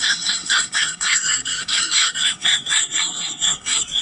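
High-pitched chirping, about five chirps a second, joined after about two and a half seconds by a warbling whistle that wavers quickly up and down.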